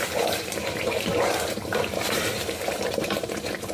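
Spatula stirring a thick tomato-and-pepper stew in a pot, with small clicks and scrapes against the pot as the stew sizzles and bubbles in its oil.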